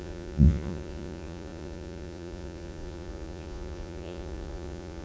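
Steady electrical mains hum through the hall's sound system, with a single dull thump about two-thirds of a second in from a handheld microphone being handled as it is passed to an audience member.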